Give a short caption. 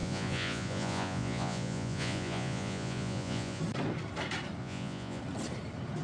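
Steady city traffic noise, a continuous low rumble of passing vehicles, with faint voices under it.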